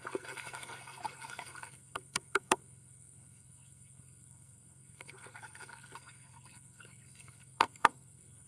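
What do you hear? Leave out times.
Water splashing and pouring into a plastic bucket as it is filled from a ditch and a spray mix is made up, in three short stretches.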